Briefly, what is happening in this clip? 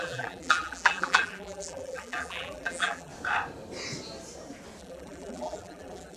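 Pool balls clacking together as a rack of ten-ball is set up by hand.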